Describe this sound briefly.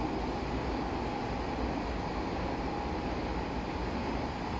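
Odakyu 4000-series electric train heard from inside the car, accelerating: its traction motor and inverter whine climbs steadily in pitch over a constant rumble of wheels on rail.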